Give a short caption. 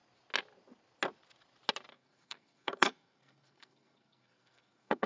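Scattered short metallic clicks and knocks from hand tools and small carburetor parts being handled and set down on a work surface while the intake manifold is unbolted from a small-engine carburetor. There are about eight separate clinks.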